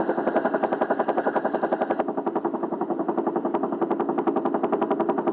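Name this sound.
helicopter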